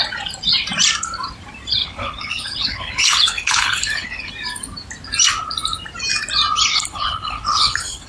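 Mallard ducks dabbling in shallow water: faint, scattered wet clicks and small splashes of bills working at the surface, with short bird chirps throughout and a few held whistly notes in the second half.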